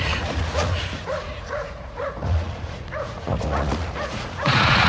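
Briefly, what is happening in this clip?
A group of soldiers running across snow.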